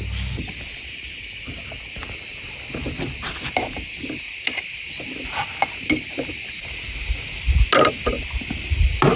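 Light clicks and taps as olives are tipped from a glass jar onto a wooden cutting board, with two louder knocks near the end. A steady high chirring of insects runs underneath.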